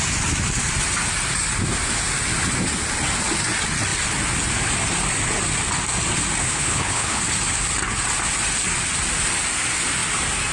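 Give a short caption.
Typhoon-force wind and torrential rain, a steady rushing noise, with the wind buffeting the microphone as a low rumble.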